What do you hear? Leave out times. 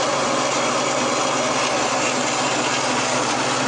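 4x6 horizontal metal-cutting bandsaw running a test cut through metal round stock after its blade guide bearings were adjusted: a steady motor hum with blade-cutting noise.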